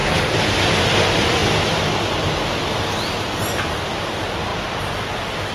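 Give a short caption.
Surf breaking on a sandy beach.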